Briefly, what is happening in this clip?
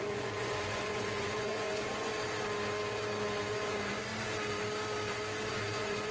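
Countertop blender running steadily with a whine, blending a smoothie of water and ice cubes.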